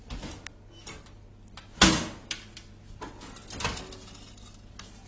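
Knocks and scraping as a metal tape measure blade is pushed through the swinging flap of a vending machine's delivery tray. There is one sharp knock about two seconds in and smaller clatters before and after it.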